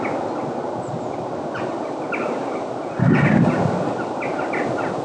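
Outdoor ambience with repeated short bird calls, and a loud low rumble about three seconds in.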